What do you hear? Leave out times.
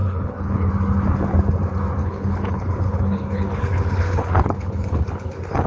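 Steady low drone of a car ferry's engines under way, heard from the open deck.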